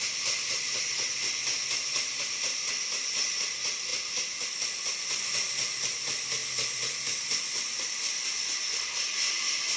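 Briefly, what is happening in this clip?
Sawmill band saw cutting lengthwise through a thick timber plank: a loud, steady, high-pitched hiss and whine of the blade running through the wood.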